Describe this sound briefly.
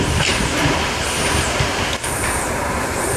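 GNR N2 0-6-2T steam tank locomotive No. 1744 moving slowly off.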